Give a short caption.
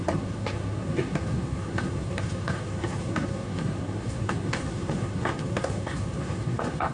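Diced red onion and garlic frying in hot oil in a nonstick pan: steady sizzling with scattered crackles and pops.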